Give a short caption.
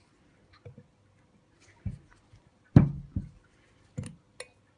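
Gloved hands working brake-fluid-lubed pistons into the bores of a Suzuki SV650 front brake caliper by thumb: scattered light clicks, taps and glove rustles, with a few louder knocks.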